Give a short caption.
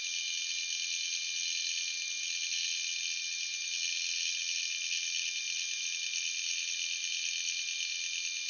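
Round column milling machine spinning a homemade fly cutter across the cast-iron exhaust manifold's flange: a steady machine whine with cutting noise.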